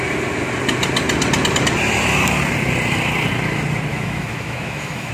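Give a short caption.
Small boat engine running with a steady chugging hum.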